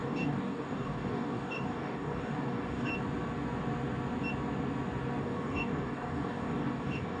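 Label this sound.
induction heater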